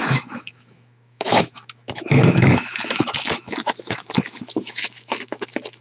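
A cardboard Topps Finest trading-card box being torn open by hand. A rustle as it is picked up is followed by loud rips and knocks about one and a half to two and a half seconds in, then a long run of small crackling and clicking as the flaps and packaging are worked loose. A faint low hum sits underneath.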